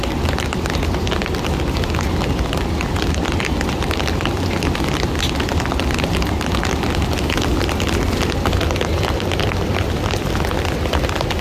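Light patter of raindrops on garden foliage, a steady haze of many small scattered ticks, with a low rumble underneath.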